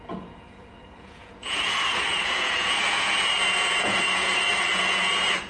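Cordless drill driving a 20 mm screw through a 4 mm hex bit to fasten a bracket, its motor running with a steady whine for about four seconds, starting about one and a half seconds in and stopping suddenly. Light knocks come before it starts and again just after it stops.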